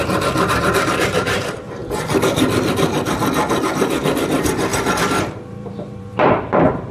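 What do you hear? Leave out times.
Hand file scraping rust scale off a rusty steel knife blank, in long runs of strokes broken by a few short pauses.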